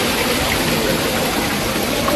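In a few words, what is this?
running water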